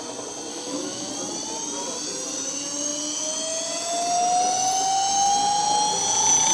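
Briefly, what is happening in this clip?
Dualtron Thunder 2 electric scooter's hub motor spinning its lifted wheel freely, a motor whine that glides steadily upward in pitch as it speeds up.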